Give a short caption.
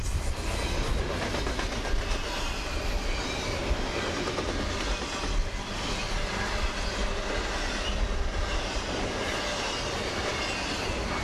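Double-stack intermodal freight train's well cars rolling past at speed: a steady rumble and rush of steel wheels on the rails, with clickety-clack over the rail joints.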